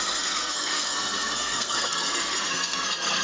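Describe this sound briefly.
Food frying in a pan on a gas stove: a loud, steady sizzle, with a few light clicks of a metal spatula against the pan.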